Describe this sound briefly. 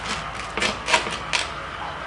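Knife cutting through the crisp, flaky phyllo layers of a custard-filled bougatsa pie, an irregular run of sharp crackles and crunches.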